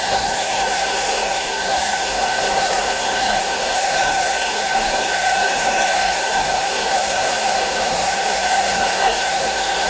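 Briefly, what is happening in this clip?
Hair dryer running steadily on a constant whine, blown over the tracing paper as it feeds out of an inkjet printer to dry the ink.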